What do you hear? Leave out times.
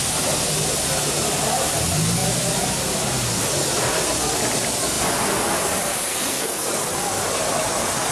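Street traffic noise, a steady rushing hiss with passing cars.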